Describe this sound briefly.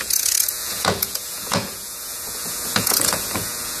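Click-type torque wrench ratcheting and clicking in short irregular bursts as the nuts on a plastic fuel tank's sending-unit flange are tightened in a star pattern; the wrench's click marks a nut reaching its set torque of 20–24 ft-lbs. A steady low hum runs underneath.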